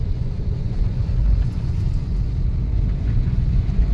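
Steady low rumble of a car's engine and road noise, heard from inside the cabin as the car moves slowly.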